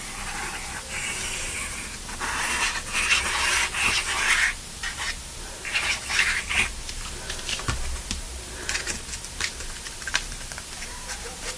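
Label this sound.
glue bottle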